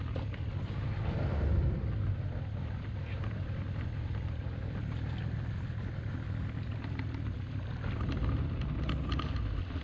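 A small boat's outboard motor running steadily at low speed as the boat creeps along the bank, briefly louder about a second in.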